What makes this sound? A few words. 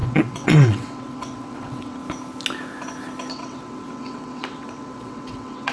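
throat clearing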